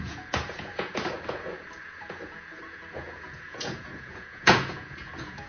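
Light clicks and knocks of a plastic Cosori air fryer being handled and shifted on a wooden countertop, with one sharper knock about two-thirds of the way in.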